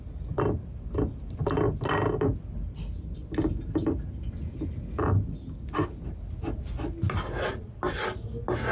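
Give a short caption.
Wooden spatula stirring and knocking in a non-stick frying pan of sizzling beans.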